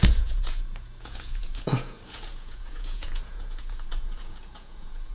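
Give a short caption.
A trading card being handled in a clear plastic card holder.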